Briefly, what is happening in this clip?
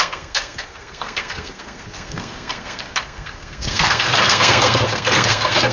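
Bundle of willow rods rustling and scraping against the sides of a tall metal bin as they are pushed down into it.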